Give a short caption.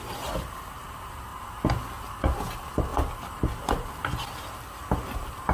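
Wooden spatula knocking and scraping against a stone-coated pot while turning a stiff cauliflower mash, about a dozen irregular knocks.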